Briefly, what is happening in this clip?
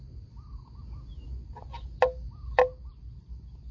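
Cattle grazing, with sharp hollow knocks at irregular intervals, singly and in quick pairs. A steady high insect drone runs underneath.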